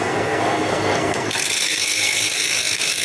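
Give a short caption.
A power tool spins a small abrasive disc on a mandrel against the deck face of an engine cylinder head, grinding the surface clean. There are four spells of harsh, high-pitched grinding while the disc bites the metal.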